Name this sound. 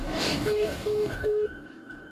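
phone beep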